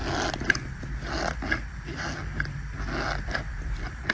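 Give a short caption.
Powdered Irish Spring soap being pressed and squeezed in a tub, giving a string of soft crunches and short squeaks.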